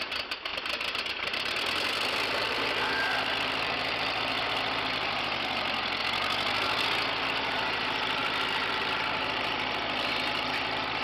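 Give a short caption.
A 1956 Farmall Cub's four-cylinder flathead engine running steadily as the tractor is driven off.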